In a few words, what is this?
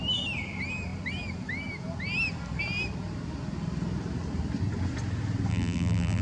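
traffic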